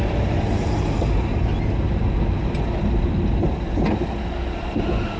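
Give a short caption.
Car driving at low speed, a steady low rumble of engine and tyre noise.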